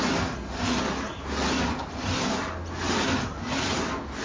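Aluminium sheet rolled back and forth through an English wheel, stretching the panel to raise its curve. Each pass gives a rolling hiss that swells and fades, about one and a half passes a second.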